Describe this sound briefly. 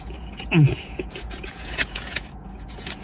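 Close chewing of a big mouthful of burger, with soft mouth clicks and rustles of the paper wrapper.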